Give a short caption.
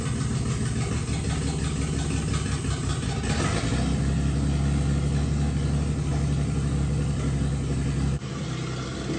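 Freshly rebuilt Chrysler flathead straight-six of a 1958 Dodge Power Wagon running steadily on its own, just after catching on its first start on fuel from its tank.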